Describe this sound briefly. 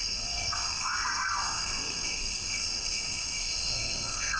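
Savanna ambience: a steady, high chorus of insects.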